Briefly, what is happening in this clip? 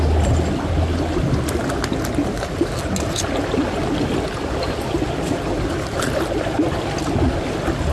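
Steady noise of running water, with scattered short clicks and knocks.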